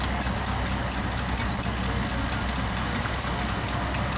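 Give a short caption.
Steady hum and road noise of a car driving close behind two trotting harness horses.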